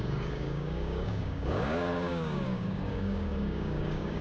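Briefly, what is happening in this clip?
Motorcycle engine accelerating through the gears, heard from the rider's seat. Its pitch climbs and drops with each change.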